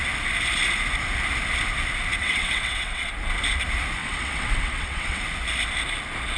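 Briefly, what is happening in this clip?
Snowboard sliding and carving down packed groomed snow, its base and edges hissing and scraping.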